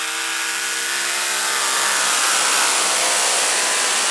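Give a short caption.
Pulling truck's engine at full throttle, dragging a weight-transfer sled down the track.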